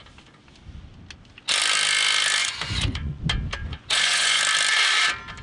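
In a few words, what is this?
impact wrench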